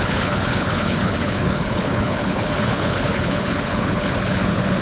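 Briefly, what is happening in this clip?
Helicopter turbine engine running steadily on the ground with a continuous hum.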